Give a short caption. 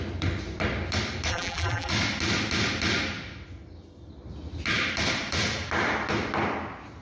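A steel hammer with a wooden handle driving wooden dowels into glued holes in wooden table slats.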